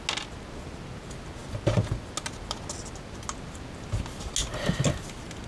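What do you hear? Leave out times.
Pliers snipping and prying apart an oil pressure sensor's small metal and plastic parts: irregular sharp clicks and snaps.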